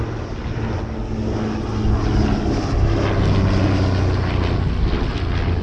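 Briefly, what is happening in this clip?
De Havilland Dragon Rapide twin-engined biplane flying past.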